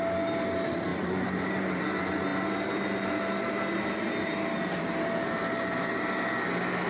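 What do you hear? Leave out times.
Shark Navigator upright vacuum cleaner running steadily, a motor whine of a few steady pitches over the rush of suction, as it is pushed over thick shag carpet.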